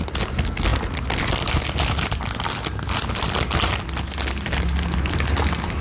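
Clear plastic bags crinkling and crackling as they are handled and opened right at the microphone: a dense, irregular run of crackles.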